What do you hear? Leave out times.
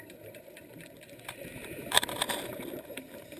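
Muffled underwater ambience heard through a GoPro dive housing.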